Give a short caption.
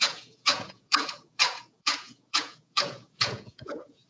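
Kitchen knife chopping on a cutting board, mincing jalapeño.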